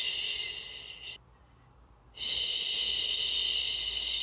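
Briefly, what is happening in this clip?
A woman shushing.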